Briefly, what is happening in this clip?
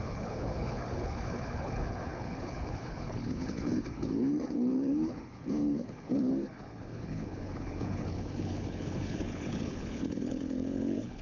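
Dirt bike engine running under throttle while riding, its pitch climbing as it revs up.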